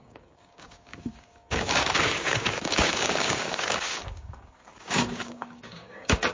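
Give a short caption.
Butcher paper crinkling and rustling in several bursts as a smoked beef shank is wrapped, with a few short knocks in between.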